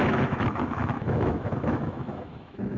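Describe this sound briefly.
Thunder rumbling over steady heavy rain. It eases off.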